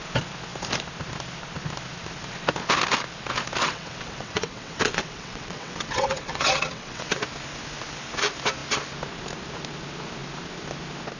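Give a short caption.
Steady rain falling on the tent, with frequent sharp knocks and clinks of camping gear being set out.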